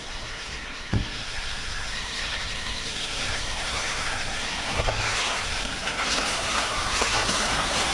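A Toyota sedan rolling slowly over a slushy, snow-covered dirt track: the tyres crackle through wet slush and gravel, getting stronger in the second half as the car comes closer. There is a low thump about a second in.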